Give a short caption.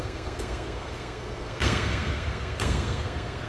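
A basketball bouncing irregularly on a hardwood court and striking the hoop, echoing in a large gym, with sneakers squeaking in short high chirps now and then.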